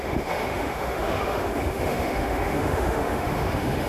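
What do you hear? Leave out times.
Inline skate wheels rolling steadily over pavement.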